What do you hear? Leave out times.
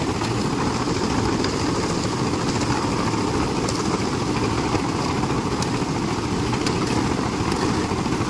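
Portable concrete mixer's engine running steadily.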